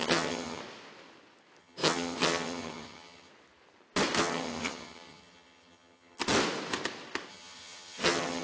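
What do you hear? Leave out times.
A 25-shot, 1.25-inch consumer fireworks cake (Russkaya Pirotekhnika Neon 25) firing.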